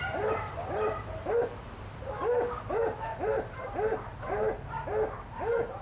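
A dog barking over and over in a steady rhythm, about two barks a second, with a short pause about two seconds in.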